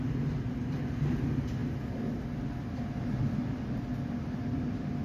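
Storm wind rushing and gusting: a steady low roar that swells and eases, with a faint thin whistle in the second half.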